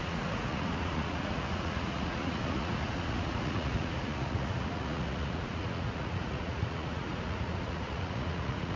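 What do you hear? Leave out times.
Small waterfall cascading over rock ledges: a steady, loud rush of falling water.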